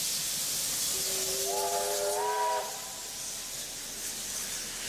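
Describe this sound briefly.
Steam locomotive chime whistles blowing: a short blast.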